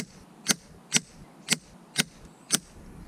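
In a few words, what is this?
pellet impact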